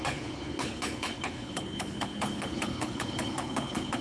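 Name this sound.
hammer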